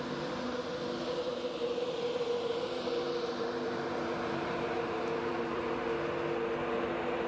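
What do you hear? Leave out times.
Class 91 electric locomotive pulling an InterCity 225 set past on departure. Its traction equipment gives several steady whining tones over the rumble of the wheels, and it grows slightly louder as the coaches go by.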